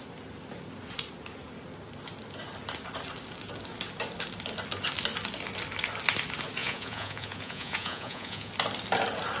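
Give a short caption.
Egg frying in oil in a pan, sizzling steadily, with frequent scrapes and taps of metal chopsticks against the pan as the egg is pushed and folded over.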